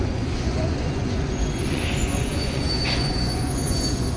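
Deep, steady rumble of a large passenger ship's engines as it manoeuvres close off the quay, with thin high squealing tones over it from about halfway through.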